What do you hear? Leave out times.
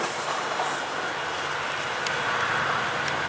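SunRail commuter train sounding its horn as it comes up, with its diesel running underneath.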